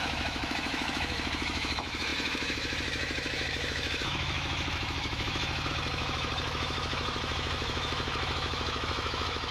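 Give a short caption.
Stationary single-cylinder diesel engine running steadily, driving a homemade circular sawmill's spinning blade.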